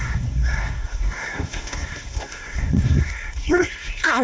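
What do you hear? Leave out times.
Crows cawing repeatedly.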